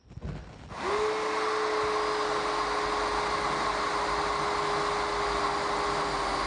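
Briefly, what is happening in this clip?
Bosch GSB 180 LI 18 V cordless drill running at a steady speed as its 5 mm bit drills through aluminium angle.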